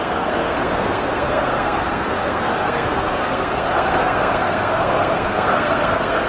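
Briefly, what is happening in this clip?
Steady crowd noise from a large football stadium, an even roar of many voices with no single event standing out.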